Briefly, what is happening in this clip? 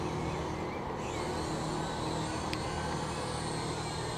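Syma X8W quadcopter's motors and propellers humming steadily as it flies, with a faint high whine that shifts a little in pitch as the throttle changes.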